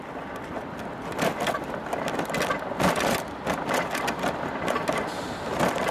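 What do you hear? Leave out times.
Street traffic heard from a moving e-bike: a steady rush of road and wind noise broken by repeated sharp knocks and bumps.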